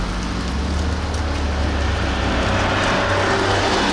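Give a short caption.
A motor vehicle passing close by, its engine hum and tyre noise swelling and fading.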